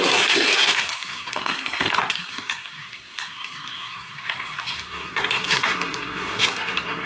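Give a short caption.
Rustling and crinkling of plastic packaging and fabric as clothes are unpacked and handled.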